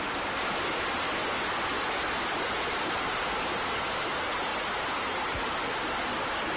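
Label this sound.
waterfall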